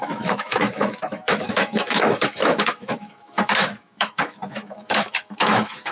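Clear plastic packaging crackling and rattling as small plastic ornaments are handled and pulled out of it: a quick run of irregular clatters and crinkles.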